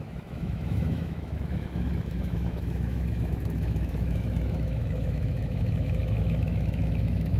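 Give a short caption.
Engine of a 1972 Ford F100 pickup running at low speed as the truck drives slowly and pulls into a parking spot.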